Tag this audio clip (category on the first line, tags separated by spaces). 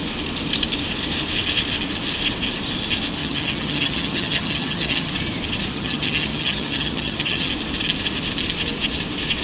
Soundscapes > Nature
alice-holt-forest Dendrophone natural-soundscape nature phenological-recording raspberry-pi sound-installation weather-data